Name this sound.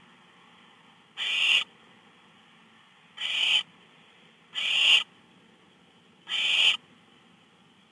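barn owl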